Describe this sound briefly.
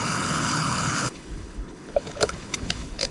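Backpacking gas canister stove burning with a steady hiss under a pot.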